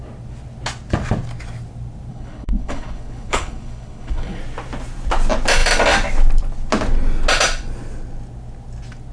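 Magazine pages being handled and rustled as the open magazine is laid on a desk: several short bursts of paper rustling, the longest and loudest about five and a half seconds in.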